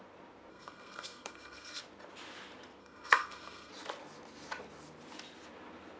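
Paper handling on a hardcover photobook: crinkling as a CD is slid into its paper sleeve, one sharp tap about three seconds in followed by a couple of lighter clicks, then a stiff page being turned.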